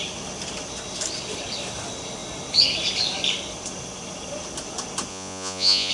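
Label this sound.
bird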